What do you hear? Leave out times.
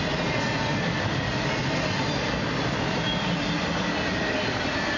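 Double-stack intermodal freight train passing close by at speed: a steady, loud rumble of steel wheels on rail, with short, high wheel squeals coming and going throughout.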